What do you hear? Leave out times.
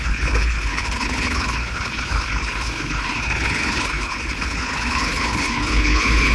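Honda CR250 two-stroke motocross bike engine running while riding, revs rising and falling with the throttle. Gusts of wind buffet the microphone now and then.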